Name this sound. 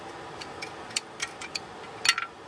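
wrench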